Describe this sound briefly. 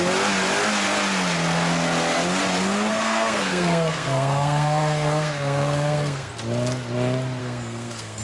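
Suzuki off-road 4x4's engine revving up and down under load on a dirt trail.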